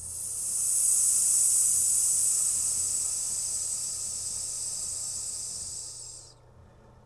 Sound effects > Animals
ANMLRept-Blue Snowball Microphone Snake Hiss, Simulated, Vocal Nicholas Judy TDC
A snake hissing simulated using a human voice. Also for realistic snake sounds.
human, Blue-brand, voice, simulated, hiss, Blue-Snowball, snake